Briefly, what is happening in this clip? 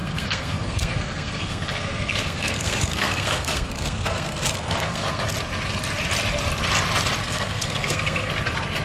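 Battery-powered LEGO trains running on plastic LEGO track: a continuous rattle of many small clicks from wheels running over the track joints, with a thin steady motor whine heard at times.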